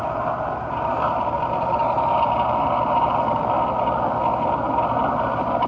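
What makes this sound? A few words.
spirit box app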